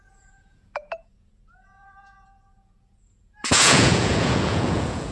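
A sudden loud blast, like an explosion, about three and a half seconds in, dying away over about two seconds. Before it come two sharp cracks and a couple of short tonal calls.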